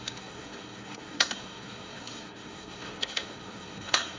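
Plastic display bezel of a Toshiba R830 laptop being pried off by hand, its clips letting go with a few sharp clicks and snaps, the loudest about one and a half seconds in and again just after four seconds.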